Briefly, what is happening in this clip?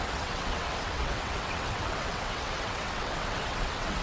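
Steady rain falling, with a low rumble underneath.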